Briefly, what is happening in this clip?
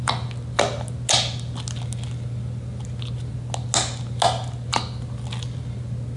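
Thick white slime being stirred with a silicone spatula and kneaded by hand in a glass bowl.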